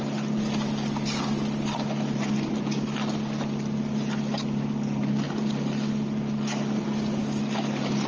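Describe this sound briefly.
Steady low hum of a concrete pump running, with irregular scrapes and slaps of hoes spreading wet concrete around the pump's delivery pipe as concrete spills out of it.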